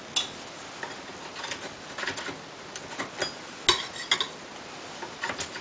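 A metal putty knife clinking and tapping against a ceramic bowl as it is dipped, in scattered light taps with one louder clink about four seconds in.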